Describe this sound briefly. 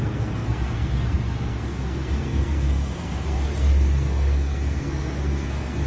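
Steady rumble of distant engines and traffic.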